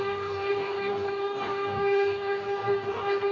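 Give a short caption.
CNC router spindle running at a steady high whine while its bit carves into a wooden board, with the rough hiss of the cut wavering in loudness underneath.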